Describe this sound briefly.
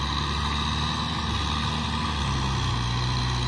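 Kubota M6040 tractor's diesel engine running under load as it drives a rotary tiller through a flooded paddy, its note wavering up and down, growing steadily louder as the tractor comes closer.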